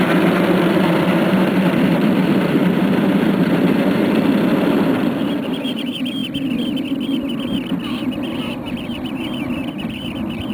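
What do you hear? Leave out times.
Small engine of a motorised narrow-gauge rail lorry running as the lorry approaches and passes close.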